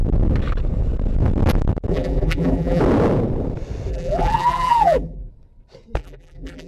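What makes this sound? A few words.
yell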